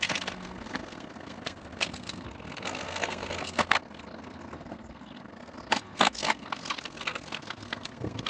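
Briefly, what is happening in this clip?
Irregular clicks and short scrapes of a socket wrench and metal parts being handled in a car engine bay while bolts are fitted and snugged into a plastic intake manifold.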